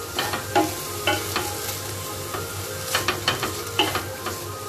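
Wooden spatula stirring and scraping shredded chicken, sweet corn and capsicum around a stainless steel pan, with irregular knocks and scrapes against the metal over a steady sizzle of the food frying.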